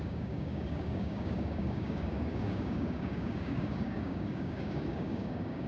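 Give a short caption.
Freight cars of a manifest train rolling past, their steel wheels making a steady rumble on the rails.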